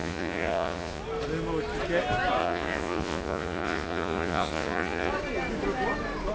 Soundscapes > Urban
250501 104438 FR Downtown market
Downtown market. (take 2) Here we are in an outdoor market located in Nanterre downtown (suburbs of Paris, France). One can hear the atmosphere of the market, with vendors promoting and selling their products (they’re mostly talking in French, but also in their own languages as some of them are from North-African countries), while customers are chatting and buying. In the background, usual noise from market, and almost no noise from the surrounding streets, as the recording has been made during Labour Day. Recorded in May 2025 with a Zoom H5studio (built-in XY microphones). Fade in/out applied in Audacity.
ambience, atmosphere, busy, buyers, buying, chatting, city, crowd, customers, downtown, field-recording, France, French, general-noise, lively, market, Nanterre, outdoor, people, sellers, selling, shouting, soundscape, suburban, talking, town, ubbub, vendors, voices, walla